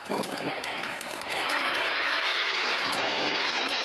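Jet noise from a formation of nine Hawk jet trainers, each with a single Rolls-Royce Adour turbofan, swelling about one and a half seconds in to a loud, steady rush as they fly past.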